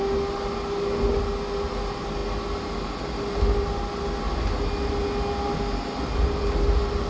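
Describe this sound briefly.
Royal PowerCast 9000 upright vacuum's bypass motor starting with a quick rising whine and running steadily as it sweeps debris off tile with the brush roll switched off.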